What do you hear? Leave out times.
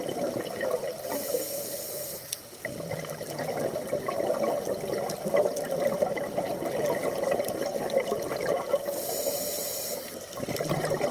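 Scuba diver breathing through a regulator underwater.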